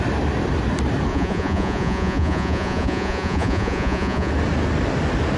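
Large surf breaking: a steady, even wash of noise with a strong low rumble underneath.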